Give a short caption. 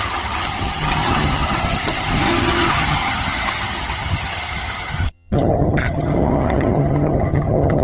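Lada Niva engine revving under load, its pitch rising and falling as the car climbs steep dirt banks.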